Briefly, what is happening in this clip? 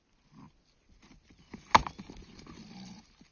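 Rams fighting.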